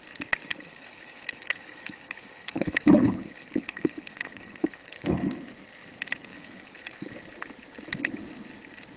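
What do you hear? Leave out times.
Underwater sound picked up through a compact camera's waterproof case: a steady scatter of sharp clicks and crackles.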